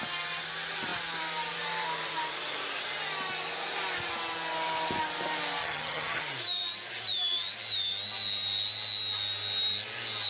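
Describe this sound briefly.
Electric angle grinder fitted with a sanding pad, running steadily while sanding a wooden door panel. Its high whine sags and recovers in pitch several times as the pad is worked against the wood.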